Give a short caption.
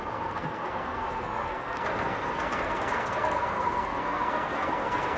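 Siemens-Duewag U2 light rail vehicle of the Calgary C-Train running along the track, heard from inside the front cab.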